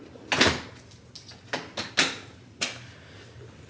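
Front door being handled: a clunk about half a second in, then three sharper clicks and knocks over the next two seconds.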